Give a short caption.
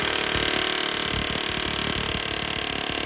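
Pneumatic air hammer with a chisel bit hammering against a steel truck frame's leaf spring hanger, knocking off the slit rivet heads.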